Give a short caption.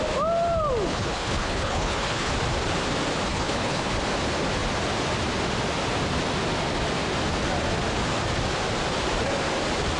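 Tukad Cepung waterfall pouring into its rock pool: a loud, steady rush of falling water and spray.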